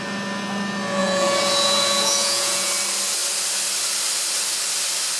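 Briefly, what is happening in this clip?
Atlas Copco ZR300 industrial air compressor running unloaded with a steady hum of many tones.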